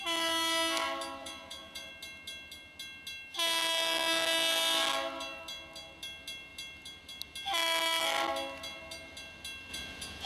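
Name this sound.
train horn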